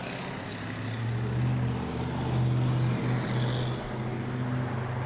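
Pickup truck towing a car trailer driving by: a steady low engine hum that swells to its loudest about halfway through, then eases off.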